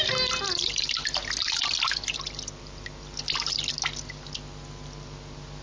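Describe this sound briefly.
Tap water splashing and dripping into a stainless steel sink as cups and a saucer are rinsed, in three short spells.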